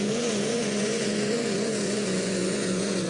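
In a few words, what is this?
diesel truck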